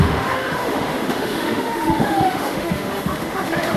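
Busy city ambience: a hubbub of distant voices and shouts, with one long drawn-out voice in the middle, over a low rumble of traffic.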